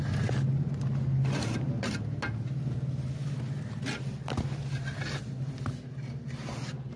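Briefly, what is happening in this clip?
Cement plaster being scraped and cut into a groove with a mason's hand tool drawn along a wooden straightedge.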